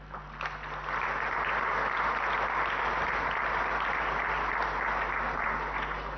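Audience applauding: a few scattered claps, then the clapping swells about a second in and dies away near the end.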